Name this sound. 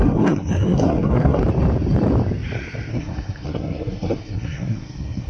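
wind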